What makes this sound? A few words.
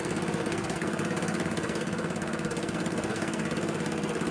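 lawn mower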